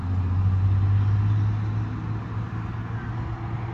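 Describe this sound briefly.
An engine running steadily with a low hum.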